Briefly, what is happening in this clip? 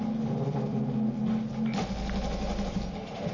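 A man's voice, low and indistinct, over a steady low hum.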